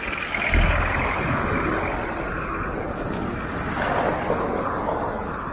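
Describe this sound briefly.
A vehicle passing by.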